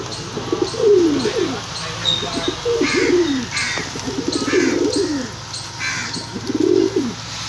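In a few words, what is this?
pigeon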